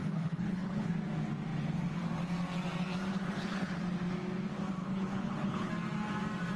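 Banger racing cars' engines running hard as the cars pass close by: a steady, loud engine drone, with engine pitch rising and falling about two and a half to four and a half seconds in.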